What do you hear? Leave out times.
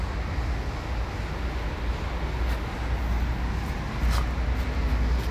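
Steady low vehicle rumble.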